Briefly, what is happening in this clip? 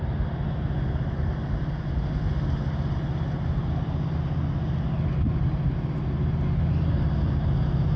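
Diesel-electric freight locomotives approaching, led by an EMD SD70ACe: a steady low engine drone that slowly grows louder.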